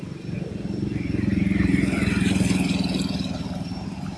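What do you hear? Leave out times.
A motor vehicle passing by.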